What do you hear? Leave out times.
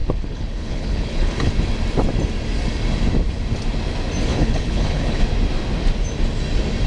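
A long freight train of open-top coal hopper cars rolling past close by: the steady, loud rumble and clatter of steel wheels on the rails.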